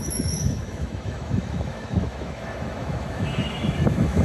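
Low, uneven rumble of an approaching diesel-hauled passenger train. Faint high steady tones sound in the first half-second, and a brief higher tone comes about three and a half seconds in.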